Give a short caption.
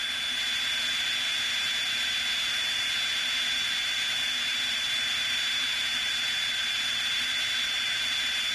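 Steady cabin noise of a Piper Cherokee light aircraft in flight: an even hiss with a thin high steady whine and almost no low rumble.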